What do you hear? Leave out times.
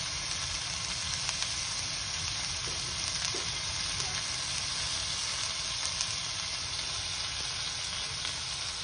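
A fridge-cold block of lamb curry sizzling in a hot frying pan.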